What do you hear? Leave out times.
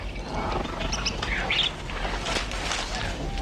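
Dense jungle soundscape: many short bird chirps and animal-like cries, one after another, over a steady low rumble.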